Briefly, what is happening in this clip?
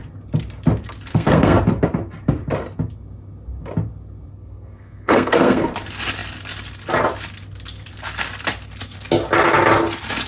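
Clear plastic packaging crinkling and rustling in bursts as it is handled and opened, with a few light knocks.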